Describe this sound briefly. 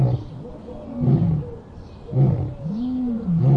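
Male lion roaring.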